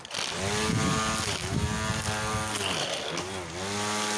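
Battery-powered string trimmer motor starting up about half a second in, then whirring as the line cuts grass. Its pitch dips briefly twice as the line bogs down in the grass and recovers.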